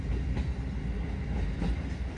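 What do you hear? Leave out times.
Kotoden 1200-series electric train running on the rails, heard from inside the cab: a steady low rumble, with the wheels now and then clacking over rail joints.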